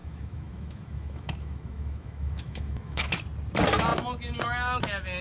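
A few sharp clicks, then a loud clatter about three and a half seconds in as a BMX bike from a bailed 360 hits the concrete. A person's voice then shouts drawn-out for the last second and a half.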